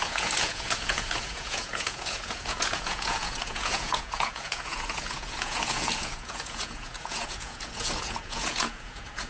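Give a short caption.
Plastic snack bag crinkling as it is handled and opened, with dense crackly rustling.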